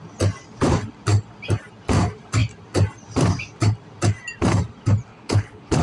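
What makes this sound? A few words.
punching bag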